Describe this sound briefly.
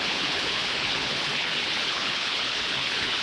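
Steady heavy rain pouring down in a thunderstorm, an even hiss.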